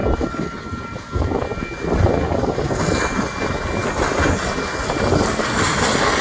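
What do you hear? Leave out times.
Steam train heard from inside a carriage: wheels clattering over rail joints with a steady rumble.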